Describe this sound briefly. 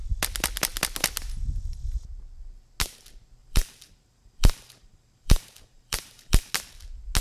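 Suppressed Ruger Mark IV .22 LR pistol firing 40-grain Aguila rounds: sharp, short cracks in quick strings of several shots, with brief pauses between strings.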